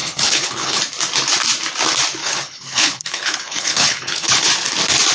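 Scissors slicing along the packing tape of a cardboard box: a run of irregular rasping, crackling strokes as the tape is cut and pulled.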